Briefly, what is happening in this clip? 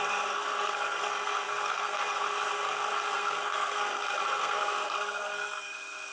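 Homemade CNC mill's spindle motor whining steadily while an 8 mm end mill cuts 6061 aluminium.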